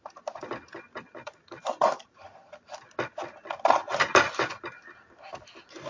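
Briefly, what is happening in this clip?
Cardboard toy box being handled and worked open: irregular scrapes, taps and rustles with a few sharp clicks.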